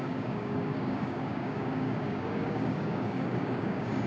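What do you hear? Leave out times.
Hong Kong MTR underground train running at the platform, heard through the platform screen doors.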